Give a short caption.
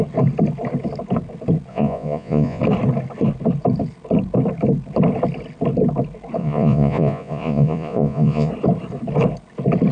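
Sit-on-top kayak being paddled through choppy water: a constant, uneven run of splashes and knocks from the double-bladed paddle and small waves slapping the hull.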